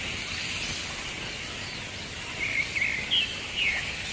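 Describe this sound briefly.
Birds chirping over a steady high-pitched hiss of outdoor ambience.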